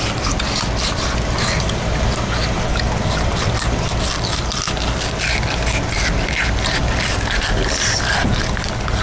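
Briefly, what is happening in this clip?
A fillet knife scraping and clicking as it cuts along the backbone of a black belly rosefish, catching on the fish's big dorsal spines, in many short scrapes over a steady low hum.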